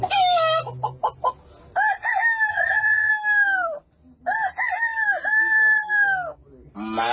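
Short clucks, then three long cock-a-doodle-doo crows of about two seconds each, the last one lower-pitched and louder.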